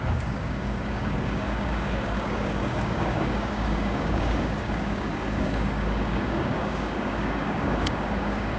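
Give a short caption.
Road traffic with heavy vehicle engines running.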